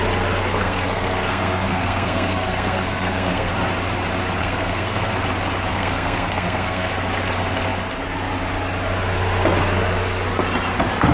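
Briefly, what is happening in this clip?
Water from a hose pouring into a plastic tub: a steady splashing fill over a steady low hum.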